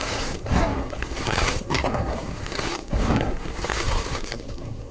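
Gym chalk crushed and crumbled by hand: a string of soft crunches as chunks break, with powder pouring back onto the pile. The crunching thins out near the end.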